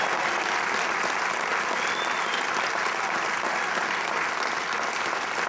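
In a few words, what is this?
applause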